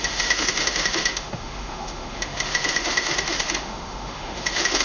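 Sewing machine stitching bias binding onto a curved neckline in three short stop-start runs. Each run is a faint, steady, high whine with rapid needle ticking.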